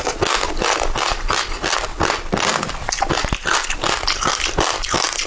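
Close-miked chewing of a mouthful of passionfruit seeds, crunching and crackling in quick succession, about four crunches a second.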